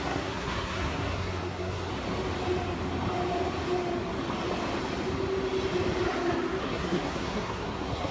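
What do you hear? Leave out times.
SBB ICN (RABDe 500) tilting electric train, two units coupled, passing close by: a steady rolling noise of wheels on rail with a hum running under it.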